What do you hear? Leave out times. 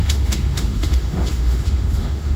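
A cat lapping water from a bowl.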